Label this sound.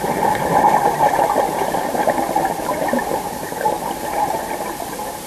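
diver bubbles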